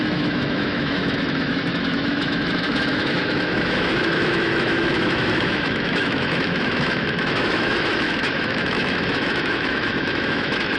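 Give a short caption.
A 1979 Arctic Cat El Tigre 6000 snowmobile's two-stroke engine running under way, loud and continuous. Its pitch rises and falls gently as the throttle eases on and off.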